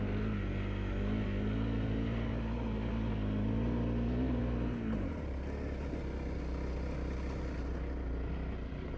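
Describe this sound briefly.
Honda CRF250 dirt bike's single-cylinder four-stroke engine running under way on a trail.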